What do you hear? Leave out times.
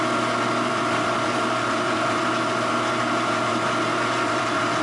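Phase-O-Matic CNC phase converter running: a steady electrical hum with several fixed tones over a faint hiss, unchanging in pitch and level.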